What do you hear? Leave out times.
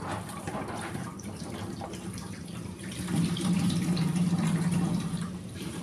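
Tap water running into a sink as string beans are rinsed in a plastic colander, the flow swelling and easing in spells.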